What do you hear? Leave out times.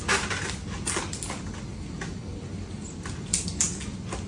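Plastic tubing and connectors of an ECMO circuit handled with gloved hands: scattered light clicks and rustles, over a steady low hum.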